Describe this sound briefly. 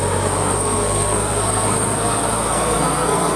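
Hino FM-series tractor truck's diesel engine running under load, with tyre and road noise from its heavily loaded multi-axle lowbed trailer, steady and loud as it drives past.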